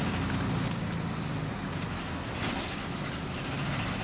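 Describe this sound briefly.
Scania MaxCi low-floor city bus engine running under way, heard from inside the passenger cabin. Its low note steps up and down as the bus pulls away and changes speed, with a few short clicks or rattles.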